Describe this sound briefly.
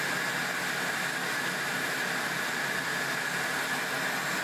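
Steady cockpit noise inside a two-seat Eurofighter Typhoon in flight: an even, hissing rush of its twin Eurojet EJ200 turbofans and the airflow around the canopy, with no change in pitch or level.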